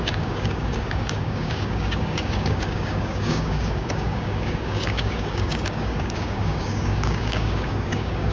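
Photocards being slid into clear plastic binder sleeves: scattered small plastic crinkles, clicks and card taps over a steady soft hiss.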